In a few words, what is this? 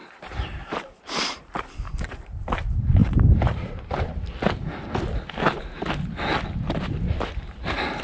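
footsteps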